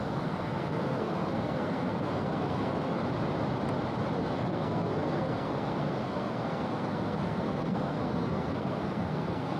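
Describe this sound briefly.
Small surf waves breaking and washing up a sandy beach: a steady rushing hiss that swells and eases gently.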